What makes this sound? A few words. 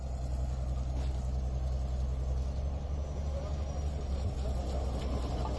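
bulldozer engine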